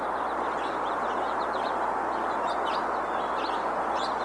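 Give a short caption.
Small songbirds giving short, sharp, high chip notes, several in quick succession and scattered irregularly, over a steady rushing background noise.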